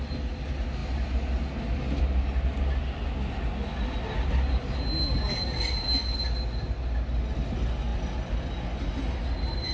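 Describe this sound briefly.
Heavy 'Ludmilla'-type diesel locomotive moving slowly over yard tracks, its engine giving a deep steady rumble.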